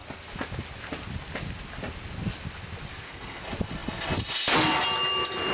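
Burning fuse crackling and sputtering for nearly five seconds, then the golf ball cannon fires with one very loud blast, followed by a steady ringing tone. The blast is an overloaded proof-test charge of 1320 grains of Unique powder that blew the breech plug out of the cannon.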